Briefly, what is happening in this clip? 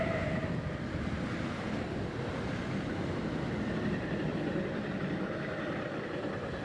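Electric freight trains passing: the locomotive and freight wagons rumble and clatter over the rails.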